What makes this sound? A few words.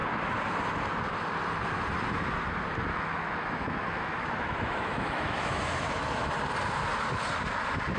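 wind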